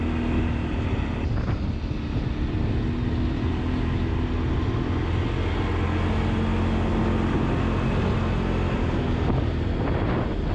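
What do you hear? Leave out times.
Engine of a rented ATV running steadily while being ridden, its pitch rising and dipping a little with speed.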